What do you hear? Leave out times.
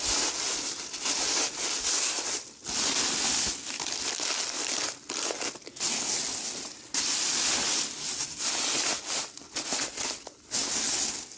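Plastic bags and film packaging, mostly LDPE with some tape and cardboard scraps, crinkling and rustling as a gloved hand crams them down into the reactor chamber. The crinkling comes in irregular bursts with short pauses.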